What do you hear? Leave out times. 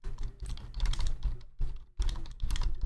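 Typing on a compact wireless keyboard.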